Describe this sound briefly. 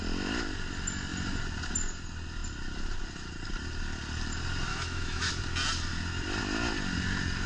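Off-road motorcycle engine running hard through a race, its pitch rising and falling as the throttle opens and closes, with scattered knocks and clatter.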